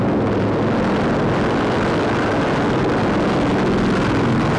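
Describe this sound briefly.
Four-engine Martin Mars flying boat's radial piston engines droning as it flies low past.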